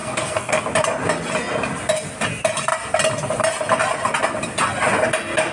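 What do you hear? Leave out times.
Steel ladle stirring and scraping a tomato masala in a steel frying pan: repeated clinks and scrapes of metal on metal, with light sizzling. A steady hum runs underneath.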